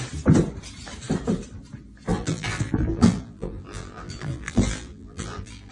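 A dog making short, irregular noises, mixed with a few knocks.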